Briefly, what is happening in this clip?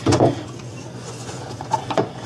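Metal tools clicking and clinking in short irregular clusters as an oxygen sensor is tightened into a car's exhaust with an O2 sensor socket.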